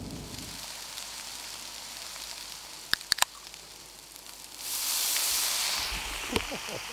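Ring-pull beer can being opened: a few sharp clicks from the tab, then a loud hiss of escaping gas lasting about a second.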